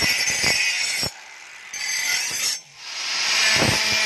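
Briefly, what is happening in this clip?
Electric angle grinder with a sanding disc grinding a steel knife blade: a high grinding hiss broken by many short, scraping passes as the disc is worked along the bevel.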